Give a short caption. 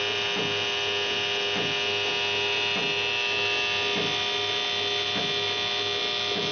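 Homemade CNC hot wire foam cutter at work: its stepper motors whine and step over a steady electrical hum.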